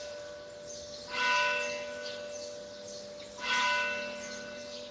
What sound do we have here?
Guacimara Martínez
Record de la Plaça de l'Església
Remembrance of the Church Square
Brossart, Square, Bells, Esglesia, Remembrance, Church, Teacher, Bordils, Campanes